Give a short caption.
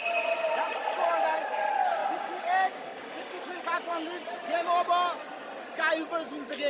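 Basketball game in an indoor hall: crowd chatter and a ball bouncing on the court.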